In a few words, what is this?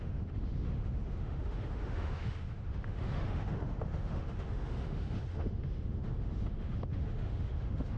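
wind and skis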